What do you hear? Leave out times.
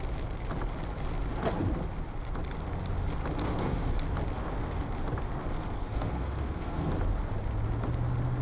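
Land Rover driving through a flooded road: a steady rush of water and spray.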